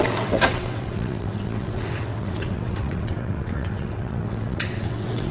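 A few sharp clicks and knocks of firefighters handling gear and straps on a basket stretcher, over a steady low hum.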